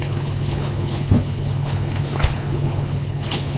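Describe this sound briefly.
A kitchen broom's bristles scraping and knocking on a tiled floor as a raccoon grapples with it: scattered clicks and scuffs with a few sharper knocks, over a steady low hum.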